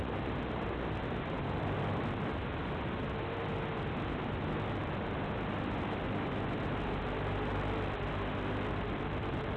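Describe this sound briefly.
Syma X8C quadcopter's motors and propellers running in flight: a loud, steady, noisy drone with a faint tone that wavers up and down in pitch.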